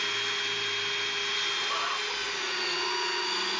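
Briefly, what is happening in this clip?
Cordless drill driving screws into wood, in two runs.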